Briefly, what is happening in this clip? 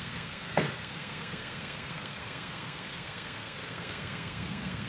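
Steady rain falling through a thunderstorm.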